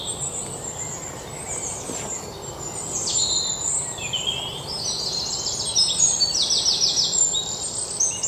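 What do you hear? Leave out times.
Small birds chirping, with several rapid, evenly pulsed high trills over faint steady background noise.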